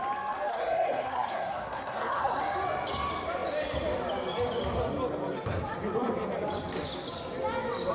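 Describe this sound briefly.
Live basketball play on a wooden gym floor: the ball bouncing as it is dribbled, with players and spectators calling out in the hall.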